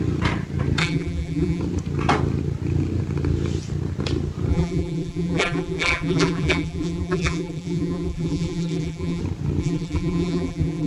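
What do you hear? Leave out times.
Domestic cat purring steadily, a low continuous rumble: a mother cat purring while her kittens nurse.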